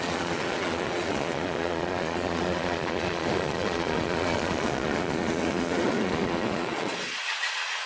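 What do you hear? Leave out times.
Freight cars of a CSX mixed freight train (covered hoppers, tank cars, boxcars) rolling past close by: steady noise of steel wheels running on the rails.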